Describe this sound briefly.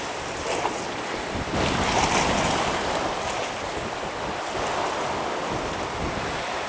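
Sea waves washing against a rocky shoreline, with wind buffeting the microphone.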